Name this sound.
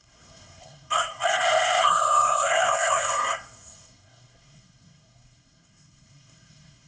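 rooster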